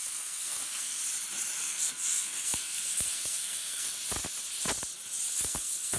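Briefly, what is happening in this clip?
Oxy-fuel cutting torch blowing its oxygen jet through steel plate: a loud, steady hiss with crackling and popping from the sparks and molten slag.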